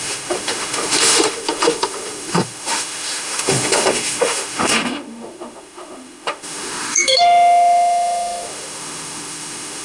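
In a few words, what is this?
phone ringtone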